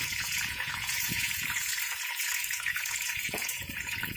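Battered fish deep-frying in hot oil in a camp oven: a steady sizzling hiss as the pieces finish browning.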